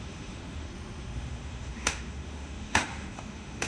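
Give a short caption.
Thin porotta dough being flung out and slapped onto a stone counter to stretch it.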